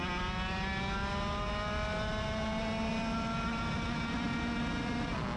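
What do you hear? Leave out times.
A 100cc two-stroke kart engine heard onboard at race pace.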